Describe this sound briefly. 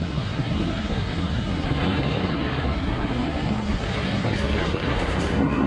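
Dirt bike engines running while the group rides down a street, heard from a rider's camera with wind buffeting the microphone.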